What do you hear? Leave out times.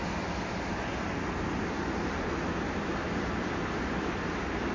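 Steady running of a vessel's engine, heard from on deck, mixed with wind and water noise.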